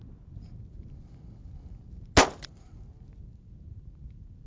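A single pistol shot about halfway through, a sharp crack with a fainter second crack right after it.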